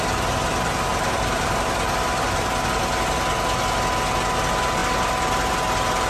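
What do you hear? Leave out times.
Mitsubishi Canter truck's diesel engine idling steadily with its newly fitted air conditioning running, a thin steady whine on top of the engine noise.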